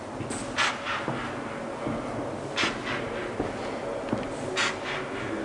Inside a high tube architecture - the sound of a sound installation by Cgristoph de Boeck entitled "Surfaces" - part of the sound art festival Hear/ Here in Leuven (B).
international sound scapes & art sounds collecion
Vlaams-Brabant, Vlaanderen, België / Belgique / Belgien, 23 April 2022